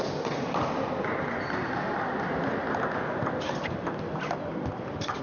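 Table tennis balls clicking off tables and bats at irregular intervals, several overlapping rallies, over a steady background murmur.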